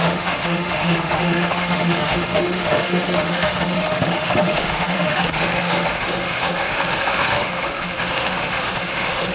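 Hand-held immersion blender running steadily, its motor humming at a constant pitch as the blade churns a thick peanut-butter sauce in a plastic beaker, with scattered clicks and splatter.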